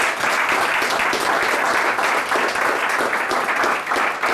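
An audience applauding: many hands clapping in a dense, steady stream.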